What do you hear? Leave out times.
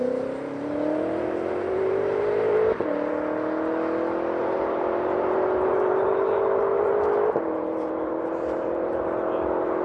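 BMW M6 Competition's twin-turbo V8 accelerating hard at full throttle, revs climbing through the gears. Three quick upshifts, each a sharp crack and a sudden drop in pitch.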